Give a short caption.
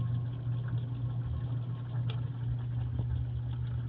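Steady low hum throughout.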